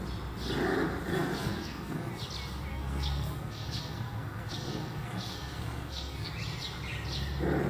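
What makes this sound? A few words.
bird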